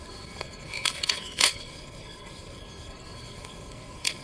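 Sharp clicks and knocks of polymer AR-15 magazines being picked up off a wooden table and handled: three close together about a second in, the last the loudest, and one more near the end.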